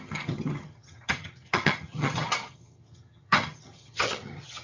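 A string of irregular knocks and clatters as a gaming chair's plastic five-star base, casters and gas-lift cylinder are handled and bumped against the seat and floor during assembly.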